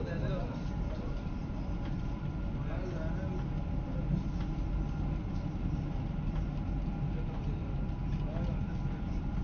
Bur Dubai - Dubai - United Arab Emirates - Dubai Metro - Heading Khalid Bin Al Waleed Station
Interior recording inside the metro cabin, from the Karama Station to one near Burjuman Center.